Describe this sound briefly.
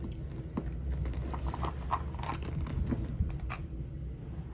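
Small items handled on a tabletop.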